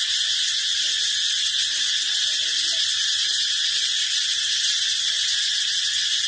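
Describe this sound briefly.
Brown cicada singing.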